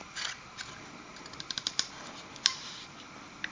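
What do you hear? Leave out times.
Small plastic and plaster parts of a dental model base-plate system being handled: scattered sharp clicks and taps as the white plastic holder is worked on and off the base plate.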